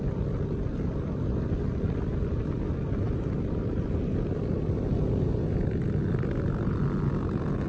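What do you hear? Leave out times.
Wind rushing over the microphone of a moving motorcycle, mixed with the drone of small motorcycle engines cruising at highway speed.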